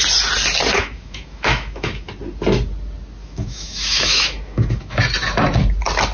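Handling noise at a craft table: rustling of a plastic die storage sheet and paper, with light taps and clicks as acrylic cutting plates for a die-cutting machine are picked up and set down on a craft mat.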